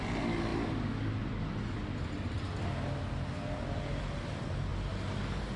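Steady low rumble of road traffic and running vehicle engines.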